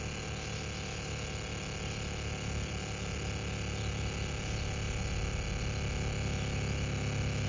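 Laser marking machine running while it engraves numbers on a card: a steady electric hum with a few faint held tones, growing slightly louder near the end.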